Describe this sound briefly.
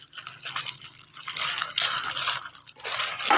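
Bubble wrap and a thin plastic bag crinkling as they are handled and pulled off a laptop charger, with a few sharp crackles.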